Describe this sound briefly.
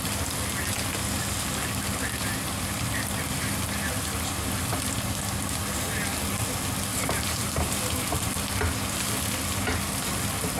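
Food sizzling in a frying pan, a steady hiss with frequent small crackles and pops throughout.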